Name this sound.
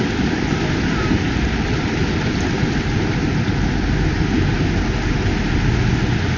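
stream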